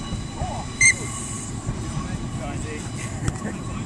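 A referee's whistle blown once, a short sharp blast about a second in, stopping play for a foul. Distant players' voices and wind noise run underneath.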